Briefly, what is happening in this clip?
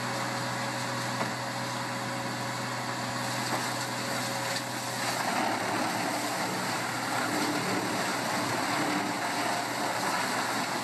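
1996 Biogrind/CMI 175 horizontal grinder running on its diesel engine, a steady engine drone.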